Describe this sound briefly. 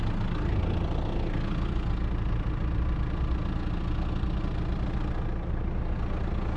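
Engine of a farm machine running at a steady speed.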